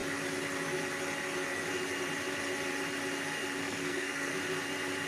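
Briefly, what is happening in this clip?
Philips countertop blender running steadily at an even speed, blending watermelon and ginger with lemon juice and a little water into a juice.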